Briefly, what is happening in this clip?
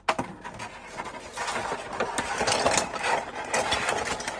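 Thin clear plastic blister tray being handled: a few sharp clicks.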